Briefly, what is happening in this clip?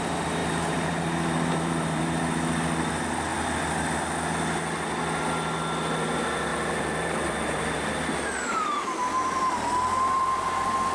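Diesel train at the station platform.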